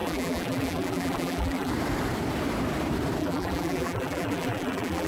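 Steady rushing of a mountain creek's water.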